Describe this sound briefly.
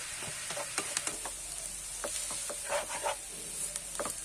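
Stir-fried noodles and shredded cabbage sizzling in a non-stick frying pan with a steady hiss.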